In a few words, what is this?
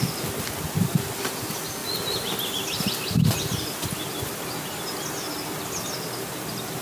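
birds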